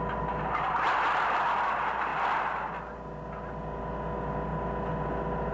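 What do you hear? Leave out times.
Can-crushing press machine running with a steady motor hum and scattered clicks.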